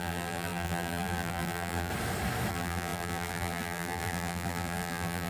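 Butane gas torch on a canister firing a steady jet flame into firewood to light a fire: a continuous rushing noise with a fluttering low rumble.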